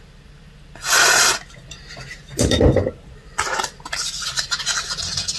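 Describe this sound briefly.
An aerosol can of contact cleaner sprayed through a straw nozzle onto small model-locomotive motor parts in four short hisses, the third the longest.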